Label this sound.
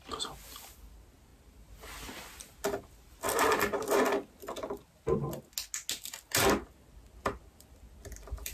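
candy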